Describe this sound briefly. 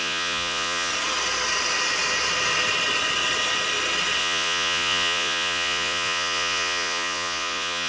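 Vacuum cleaner with a powered carpet head running steadily over carpet: a continuous high motor whine with a hiss on top, swelling slightly in level now and then as the head is worked back and forth.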